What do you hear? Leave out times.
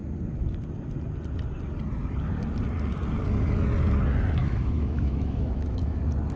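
Small fish being picked up by hand from wet, muddy ground, with scattered light wet clicks and slaps over a steady low rumble.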